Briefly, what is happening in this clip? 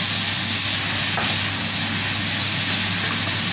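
Sauce with fish and bitter gourd sizzling and bubbling in a nonstick frying pan while a wooden spatula stirs it, over a steady low hum. The spatula knocks lightly against the pan a few times.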